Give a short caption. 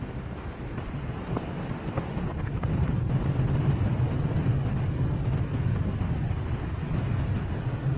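Wind rushing and buffeting over the microphone of a camera mounted on a moving bicycle, a loud, steady, low rumble.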